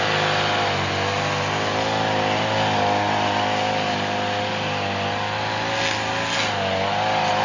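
Petrol string trimmer's small engine running steadily at working speed, its pitch wavering slightly.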